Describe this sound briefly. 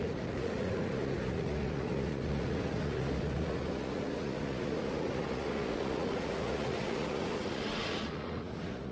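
Water jets and spray in a Sonny's tunnel car wash, a steady rush drumming on the car's glass and body, muffled inside the cabin.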